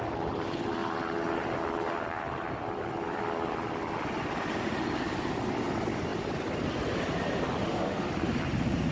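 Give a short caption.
Military helicopter running, a loud, steady rotor beat.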